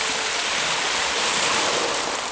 Dois de Julho, Salvador - BA, Brasil - Roza/Azul
Som do mar batendo nas pedras do solar do unhão. Em Salvador, ao lado do MAM da Bahia.
Utilizando Zoom
Feito por Raí Gandra para a disciplina de Sonorização I UFRB Marina Mapurunga